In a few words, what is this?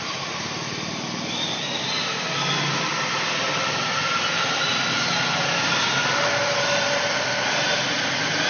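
engine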